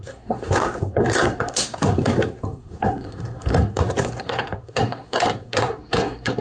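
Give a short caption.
An oil filter cutter working around the steel can of an ACDelco oil filter, making runs of rapid clicking and scraping as the filter is turned against the blade.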